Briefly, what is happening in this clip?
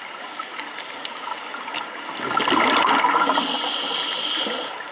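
Underwater audio: a faint crackle of scattered clicks.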